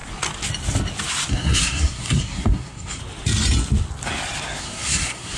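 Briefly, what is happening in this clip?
Cordless impact wrench running in four bursts.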